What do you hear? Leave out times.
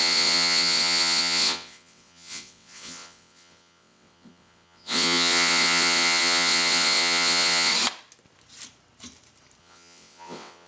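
DeWalt cordless drill boring screw and dowel holes into pine stool legs.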